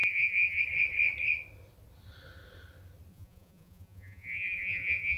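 An animal's pulsed, high-pitched trill, about two seconds long, at roughly five pulses a second: once at the start and again near the end. A softer, lower call sounds in the gap between.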